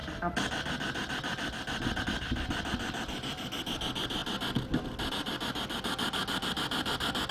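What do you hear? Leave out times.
A P-SB7 spirit box scanning radio stations: continuous loud static hiss, finely chopped as the receiver sweeps, with a couple of sharper pops.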